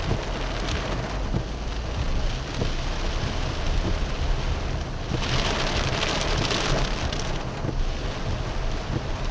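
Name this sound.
rain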